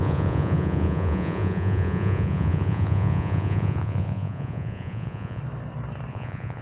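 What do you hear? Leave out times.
Turbine-powered RC model jet flying by.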